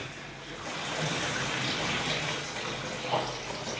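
Water sloshing and splashing as hands wash rice in a pot of water, with one light knock about three seconds in.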